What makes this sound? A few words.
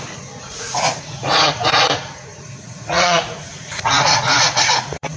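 goose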